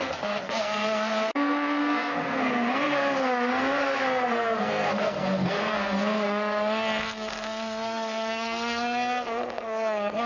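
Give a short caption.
Small rally cars, a Renault Clio and a Peugeot 106, racing up a mountain hillclimb one after another: engines revving hard, the pitch climbing through each gear and dropping back at every shift and on lifting for the bends.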